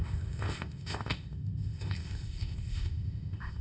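Paper forms and a cardboard kit box being handled: scattered rustles and light taps, one sharper tap about a second in, over a steady low hum.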